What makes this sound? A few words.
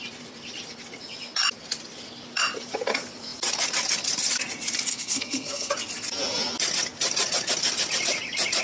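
scrubbing brush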